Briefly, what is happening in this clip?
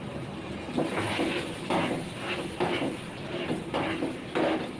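Metal spatula stirring and scraping a thick chhana-and-milk sandesh mixture around a frying pan on a gas stove.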